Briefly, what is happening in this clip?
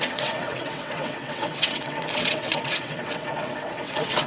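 Cooking preparation sounds.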